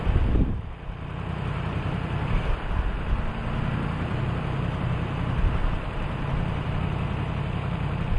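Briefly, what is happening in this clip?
Motorcycle engine running at a standstill amid traffic.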